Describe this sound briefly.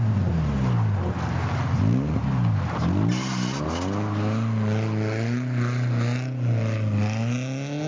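BMW E30 318is rally car's four-cylinder engine being driven hard on ice.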